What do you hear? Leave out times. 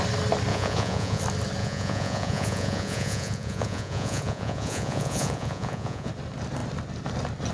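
Ford pickup truck's engine running steadily at low revs as it tows a heavy load, with gravel crackling under the tires.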